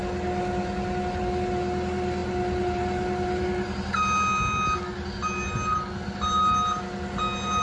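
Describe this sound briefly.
Wacker Neuson SW21 skid steer's 74 hp Kohler diesel running steadily.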